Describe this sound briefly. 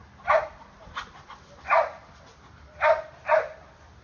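A dog barking: about six short barks, some coming in quick pairs.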